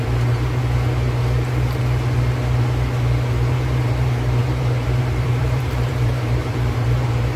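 A steady low mechanical hum from an electric motor, throbbing about four times a second.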